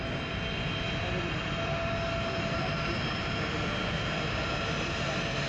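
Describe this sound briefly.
A twin-engine business jet with rear-mounted turbofans whines steadily at low power as it taxis.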